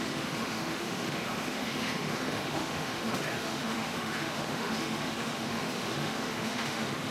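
Water running steadily from the tap into a bathtub, filling it.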